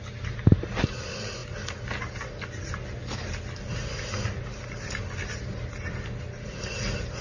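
Two-week-old Labrador retriever puppies nursing and settling to sleep against their mother: faint shuffling and suckling noises over a steady low hum, with a couple of soft knocks about half a second in.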